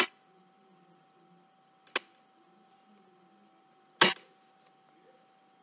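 A few short handling noises as hands press and move a small glued cardboard bookmark on a tabletop: three quick ones at the start, a faint one in the middle and a louder one about four seconds in, over a faint steady hum.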